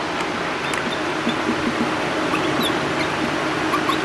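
Whiteboard marker squeaking in short, high strokes as words are written, over a steady room hum.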